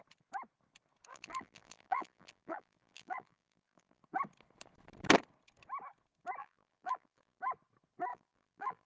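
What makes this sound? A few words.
dog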